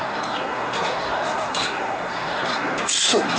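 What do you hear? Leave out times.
A knife cutting vegetable-tanned leather on a cutting mat: faint scratchy ticks.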